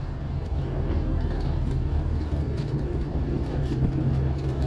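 Steady drone of a turboprop airliner's engines and propellers heard inside the passenger cabin, with a low hum underneath, on the approach shortly before landing.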